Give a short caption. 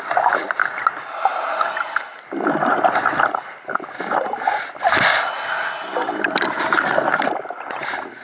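Water bubbling and gurgling in irregular bursts, heard underwater around the diver.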